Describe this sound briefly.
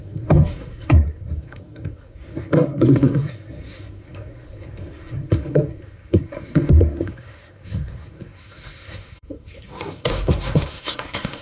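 Handling sounds on a hard desk: a laptop and other objects knocked and set down in scattered thuds, with several short swishes.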